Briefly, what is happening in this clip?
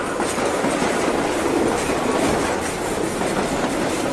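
A train horn sounds one long, steady note.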